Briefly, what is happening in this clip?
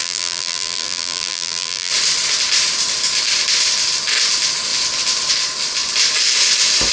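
Food frying in a pan on the stove: a steady sizzle with many small crackles and pops.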